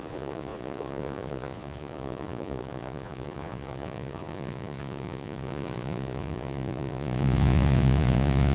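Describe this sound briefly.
Engine of a steel river barge running steadily under way, with water churning along the hull and wind buffeting the microphone.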